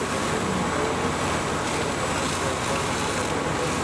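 Steady noise of a fire scene: a fire engine running with its pump, a hose line spraying water onto the burning building, and the fire itself, all blended into one even din with no breaks.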